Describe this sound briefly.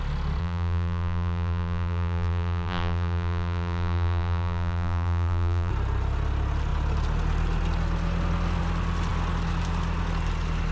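Diesel engine of a farm tractor running steadily at low revs as it tows a dinghy on its trailer across wet sand and into the shallows.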